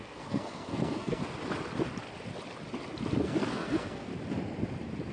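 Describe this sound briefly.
Wind buffeting the microphone over small waves lapping at the lake shore: a steady rush of noise broken by frequent irregular low thumps.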